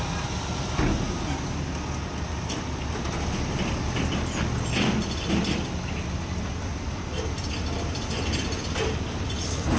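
Dump truck's engine running steadily while it unloads sand, with scattered metallic clanks and knocks about a second in, twice around five seconds in, and again near the end.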